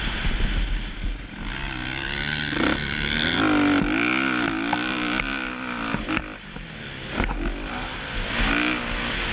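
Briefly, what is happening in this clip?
Kawasaki KX450F's single-cylinder four-stroke engine racing, heard from the rider's helmet. Its pitch rises and falls as the throttle is worked and gears are shifted, with brief sharp drops where the throttle is chopped.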